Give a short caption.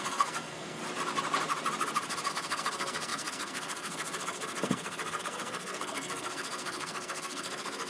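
Hand saw cutting through a pine board in a steady, fast rasp.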